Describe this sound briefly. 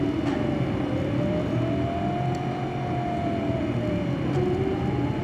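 Prusa i3 3D printer printing: its stepper motors whine in slow rising and falling tones as the print head moves, over the steady whir of its cooling fans, with a few faint ticks.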